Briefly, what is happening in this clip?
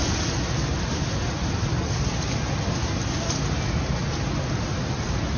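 Steady outdoor background noise: a low rumble with a hiss over it.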